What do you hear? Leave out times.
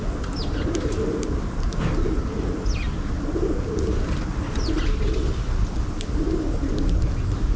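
Pigeons cooing over and over in low, soft notes, with short, high, falling chirps from small birds scattered over the top.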